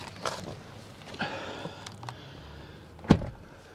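Rustling and shuffling of a person climbing into a car's rear seat, with a few small knocks and one sharp thump about three seconds in.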